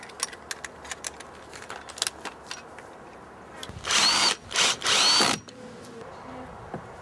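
Power drill driving wood screws to fix a side float to a rowing boat's rigger: two loud runs about four seconds in, each with a motor whine that rises and falls, after a string of light clicks and taps.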